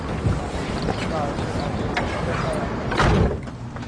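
A car door slams shut once, about three seconds in, the loudest sound here. Before it there is only a low steady background in the car.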